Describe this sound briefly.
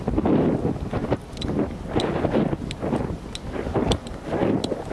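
Wind buffeting the microphone in uneven gusts, with scattered faint clicks.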